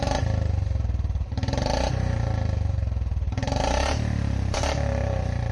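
Royal Enfield Standard 350 BS4, a carbureted single-cylinder engine, running through an aftermarket long Punjab exhaust. It is blipped several times in short bursts, dropping back each time to a low idle.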